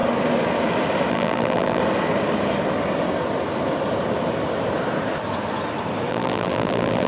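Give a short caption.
Diesel semi trucks running and passing at close range.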